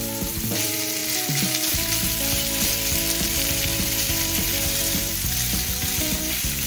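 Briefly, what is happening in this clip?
Chicken breast pieces frying in butter and garlic in a nonstick pan.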